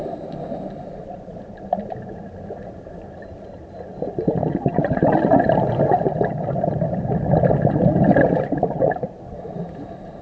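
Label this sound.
scuba bubbles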